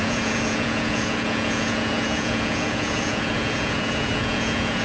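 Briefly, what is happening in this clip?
Diesel multiple-unit passenger train standing with its underfloor diesel engines idling, a steady hum with no change in speed.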